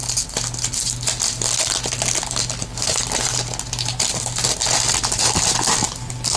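Plastic wrapper of a hockey card pack being torn open and crinkled: a run of irregular crackling rustles, the sharpest about five and a half seconds in.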